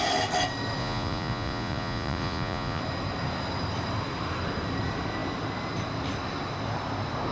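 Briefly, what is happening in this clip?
Bombardier Flexity 2 light-rail tram rolling round a tight curve, its wheels squealing in high steady tones with clicking from the rails. The sound builds as the tram comes close and is loudest as it passes.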